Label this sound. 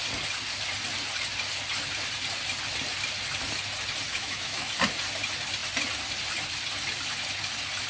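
mantel clock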